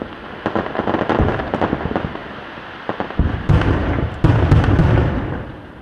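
Aerial fireworks going off: a run of sharp crackling bursts, then several loud booms with a low rumble about three and a half to five seconds in, dying away near the end.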